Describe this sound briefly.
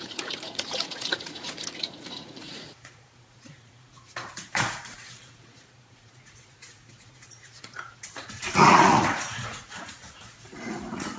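A dog barking in loud short bursts.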